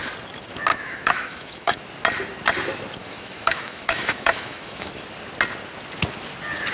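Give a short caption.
A steel mason's trowel chopping at a red clay brick held in the hand.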